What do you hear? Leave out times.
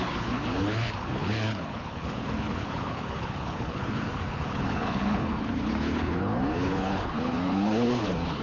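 Enduro dirt bike engine revving up and down over and over as the bike is ridden.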